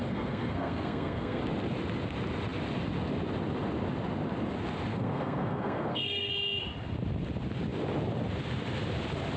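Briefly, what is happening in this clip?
Steady rushing wind noise on the microphone.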